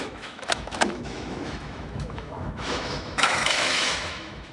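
Airsoft gunfire in an indoor game: several sharp clicks and snaps within the first second, the loudest right at the start. Near the end a loud rushing hiss lasts most of a second.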